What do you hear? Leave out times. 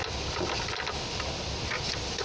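Plastic intake manifold being worked loose and lifted off a Mercedes C200 engine: irregular light clicks and knocks of plastic against the engine's parts, over a steady low hum.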